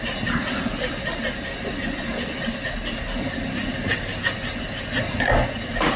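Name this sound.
paintbrush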